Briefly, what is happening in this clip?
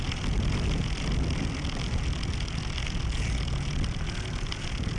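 Wind buffeting and road rumble picked up by a small action camera mounted beside a bicycle's front wheel while riding: a loud, steady low rumble with frequent small knocks and rattles from the rough pavement.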